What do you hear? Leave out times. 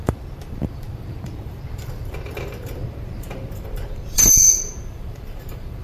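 A few faint clicks.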